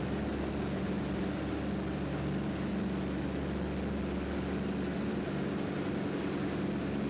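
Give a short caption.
Twin Pratt & Whitney R-1830 radial engines of a Douglas C-47 running steadily during the takeoff run, heard from inside the cabin as a loud, even drone.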